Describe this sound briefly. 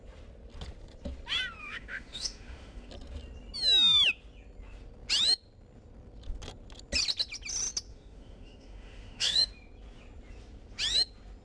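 Oriental magpie-robin singing.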